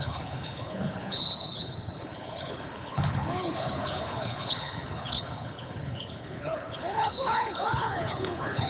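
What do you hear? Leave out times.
Indoor volleyball rally in a reverberant hall.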